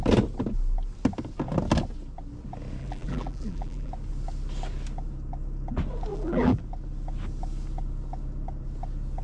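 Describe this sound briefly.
Cabin noise of a 2021 Toyota RAV4 Hybrid driving slowly on a snow-covered road: a steady low rumble of tyres over snow with a fast, even ticking.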